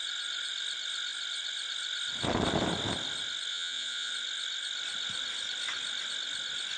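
A steady, pulsing chorus of frogs, with a single dull thump about two seconds in.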